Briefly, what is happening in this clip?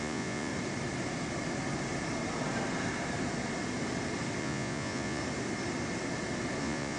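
Steady mechanical hum and rushing noise of an aquarium hall's machinery, with a faint high steady whine.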